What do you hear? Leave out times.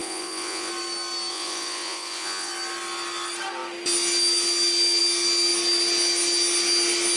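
Table saw sounds.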